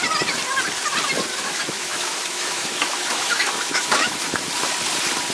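Fast-forwarded sound of people wading and moving in shallow lake water, with short high, squeaky chatter from voices raised in pitch by the speed-up, over a steady hiss of water.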